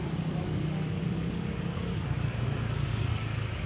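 Steady low drone of nearby motor traffic, its pitch settling a little lower about halfway through.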